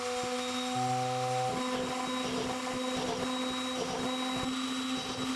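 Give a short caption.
X-Carve CNC router's spindle running steadily with a constant pitched hum as a small bit drills an alignment hole through a Tassie oak board.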